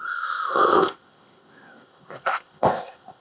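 A single breathy noise from a person, about a second long and loudest near its end, followed by a few faint clicks.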